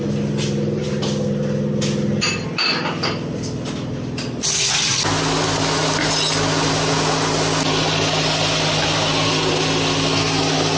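Clinks and knocks of a steel spoon and plates over a steady low hum, with one sharper clink near three seconds. About five seconds in, hot oil starts sizzling as bread pakoras fry in a pan, a steady hiss that carries on over the hum.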